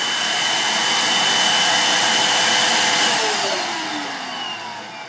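Upright vacuum cleaner running steadily, then switched off about three seconds in, its motor whine falling in pitch and fading as it winds down.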